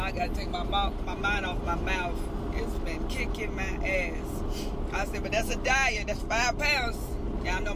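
Steady rumble of a car driving, heard from inside the cabin, with a woman's voice over it.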